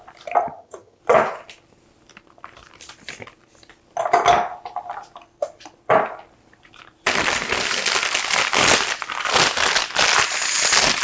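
Pastry bag being filled with lemon curd: a few light knocks and scrapes, then from about seven seconds in a steady crinkling of the bag as it is handled.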